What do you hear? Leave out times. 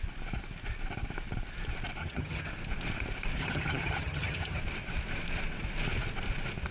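Mountain bike riding over a dirt singletrack: a steady run of knocks and rattles from the bike and tyres over the bumpy ground, with wind rumbling on the microphone.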